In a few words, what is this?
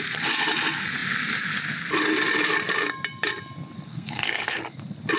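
ice and glass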